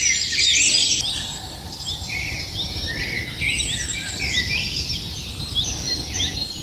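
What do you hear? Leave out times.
Several small songbirds singing and chirping, many short overlapping calls and trills, over a faint steady low rumble of outdoor background noise.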